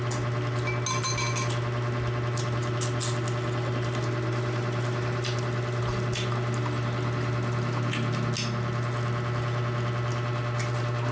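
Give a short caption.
Crunching and chewing of raw cabbage leaves close to the microphone, heard as scattered sharp crackles, over a steady low hum.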